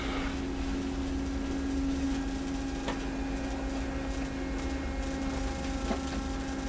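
Steady low rumble and constant hum of a cruise ship's machinery heard inside a lower-deck cabin, with a few faint clicks.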